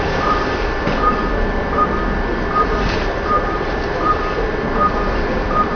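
Operating-room patient monitor beeping with each pulse: a short high beep repeating evenly about every three-quarters of a second, about 80 a minute, over a steady low hum.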